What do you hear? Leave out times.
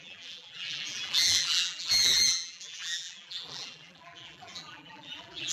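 Sun conures screeching.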